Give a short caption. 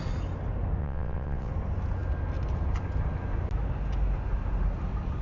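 Steady low rumble of outdoor urban and industrial ambience, with no distinct events.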